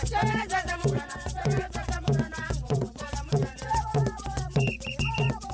Kariyangwe, Binga, Zimbabwe - Playing Chilimba....
Regina Munkuli, community based facilitator of Zubo Trust made this recordings with her friends.
the recordings are from the radio project "Women documenting women stories" with Zubo Trust.
Zubo Trust is a women’s organization in Binga Zimbabwe bringing women together for self-empowerment.